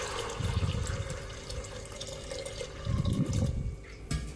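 Water poured into an aluminium pressure cooker onto soaked dried peas, splashing and then tapering off over the first two to three seconds. Two short low bumps, about a second in and just past three seconds.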